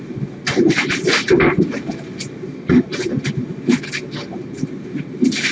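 Brown paper rustling and scratching under cats wrestling and scrambling on it, in several short spells: a cluster of scratches from about half a second in, a few single knocks, and a longer rustle near the end.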